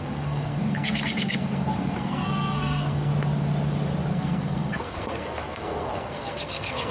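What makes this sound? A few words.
birds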